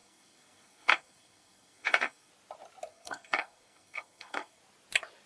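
Small metal parts of an opened GU mortise lock clicking and clinking as they are handled and lifted out of the case. A sharp click comes about a second in, then a run of irregular clicks and light knocks, and a last sharp click near the end.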